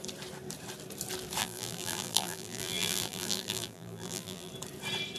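A hand mixing gram flour and water into a thick batter in a stainless steel bowl: soft, irregular squishing and scraping, with one sharper click a little before the middle.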